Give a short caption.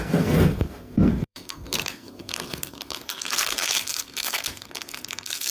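Surprise-toy packaging crinkled and torn open by hand.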